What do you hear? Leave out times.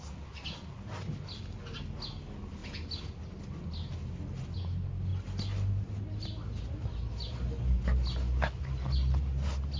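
Puppies scuffling and playing in grass, with short high chirps repeating throughout over a steady low rumble on the microphone.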